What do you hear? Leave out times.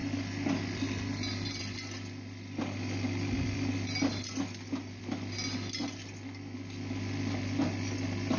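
Vibratory bowl feeder running with a steady hum, full of loose axial-lead components that rattle and clink against each other and the bowl with many small metallic clicks as they travel round to the feed track of an axial lead cutting and forming machine.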